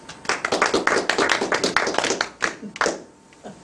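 A small group of people clapping by hand, a few scattered claps at first, then a steady round lasting about two and a half seconds that stops just past three seconds in.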